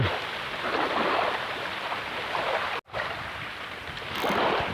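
Small waves lapping and washing up on a sandy shore, swelling again near the end. A short squeak falling sharply in pitch cuts in about a quarter second in, and the sound drops out for an instant about three seconds in.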